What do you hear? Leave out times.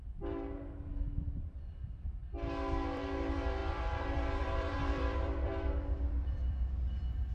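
Freight locomotive's multi-chime air horn sounding a long series of blasts as the train approaches and passes. Several tones sound together as a chord.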